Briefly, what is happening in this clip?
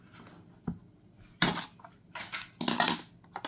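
Scissor point stabbing and tearing through the foil seal on a plastic slime jar.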